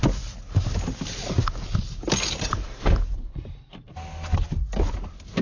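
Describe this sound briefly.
Handling and movement noise from getting into a vehicle: rustling, clicks and knocks.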